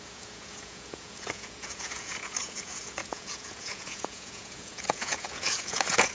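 Fingers handling a small laptop CPU and its paper mailing packaging: scattered light clicks and taps with brief crinkling. The handling gets busiest about four and a half to five and a half seconds in, and a single sharp click comes near the end.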